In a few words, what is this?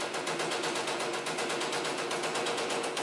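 power hammer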